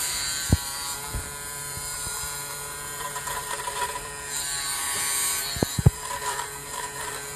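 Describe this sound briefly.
Nova electric lint remover (rechargeable fabric shaver) running steadily with a motor hum as it is moved over a cotton shirt, its rotating blades shaving off lint and fuzz, with scattered sharp ticks.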